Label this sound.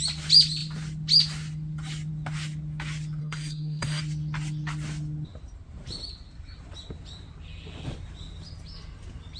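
bird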